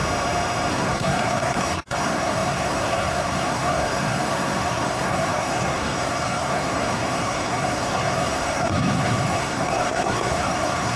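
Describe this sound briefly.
Steady hiss and hum of air handling in a large, empty indoor arena, with a few short distant thumps.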